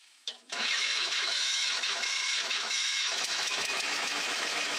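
John Deere 50 two-cylinder tractor engine being started: a click about half a second in, then loud cranking that catches about three seconds later and settles into steady, even running.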